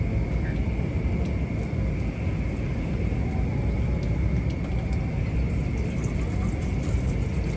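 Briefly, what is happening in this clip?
Steady low rumble of surf on the shore.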